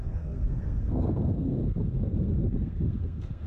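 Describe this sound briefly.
Motorcycle engine running as the bike rides along, with a heavy low rumble of wind on the bike-mounted camera's microphone.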